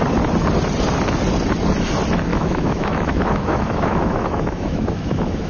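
Heavy wind buffeting the microphone while moving along a road, with vehicle running and road noise underneath.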